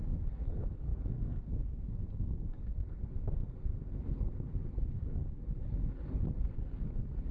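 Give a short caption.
Wind buffeting the microphone of a bicycle-mounted camera moving at about 15 mph: a loud, constant low rumble that flutters throughout, with no breaks.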